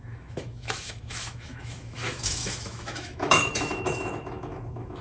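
Light clicks and clinks of small metal parts and tools being handled, with one sharper metal clink about three and a half seconds in that rings briefly, over a steady low hum.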